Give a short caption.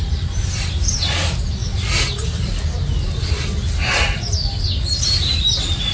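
Birds chirping over a steady low rumble.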